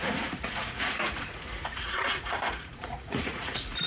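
Rustling and crinkling of packaging as items are pressed into a cardboard shipping box, with a few light knocks as the box is handled and its flaps folded.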